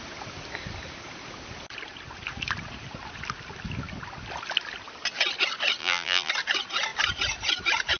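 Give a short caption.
Steady rush of stream water.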